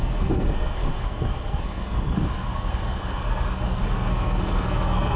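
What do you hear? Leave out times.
A motor vehicle approaching on the nearby road.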